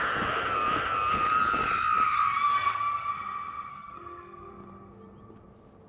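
A horror-film ghost shriek: one long high-pitched wail under a rushing hiss, sliding slowly down in pitch and fading away over the last few seconds.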